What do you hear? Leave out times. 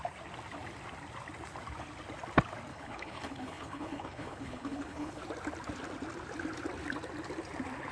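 Small shallow creek's water running over stones.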